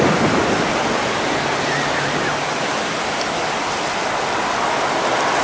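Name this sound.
ocean waves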